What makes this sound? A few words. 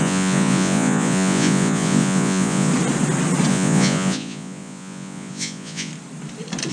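dove footsteps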